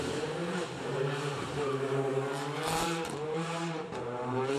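Renault Clio rally car's engine accelerating hard, the revs climbing and dropping back at each of several upshifts. There is a brief burst of noise about three seconds in.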